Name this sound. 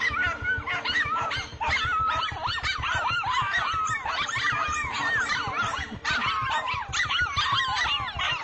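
dog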